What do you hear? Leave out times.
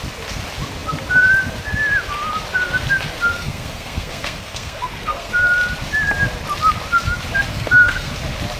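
A person whistling a tune inside the tunnel, in four short phrases of a few notes each, over the low rumble and bumps of bicycle tyres on the gravel path.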